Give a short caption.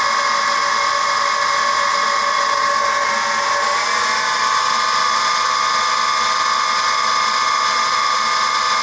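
Sieg SX2P mini mill spindle running with a steady whine while a 2.65 mm drill bit drills a brass crosshead.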